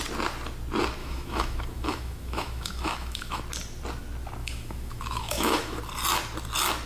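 Kettle-cooked potato chips crunching between the teeth, eaten with a cucumber slice: a run of crisp bites and chews, louder and closer together near the end.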